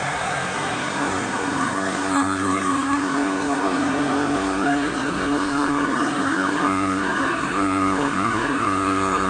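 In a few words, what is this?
air compressor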